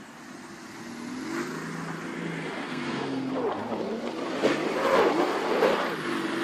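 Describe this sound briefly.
BMW X5 E53 3.0d's inline-six turbodiesel revving up and down in steps as the car slides on snow with its wheels spinning.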